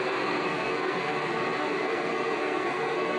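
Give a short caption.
Harrison M500 centre lathe running with its chuck spinning.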